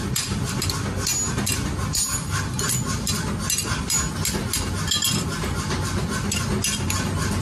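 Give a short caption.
Hammers striking leaf-spring steel on an anvil block: a long run of rapid, sharp metallic blows, including a sledgehammer driving a handled tool held on the blank.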